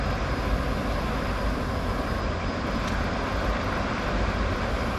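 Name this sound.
fish splash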